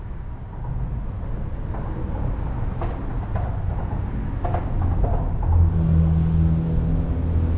Soundscapes > Urban
AMBTraf Very Busy Traffic Underpass Intermittent Rhythmic Clicking and Thuds from Structure HushAndHarmony
Field recording in an underpass. Dynamic traffic sounds and yeah the title is pretty descriptive. Recorder: ZoomF3 Microphone: Clippy em272 stereo pair enjoy!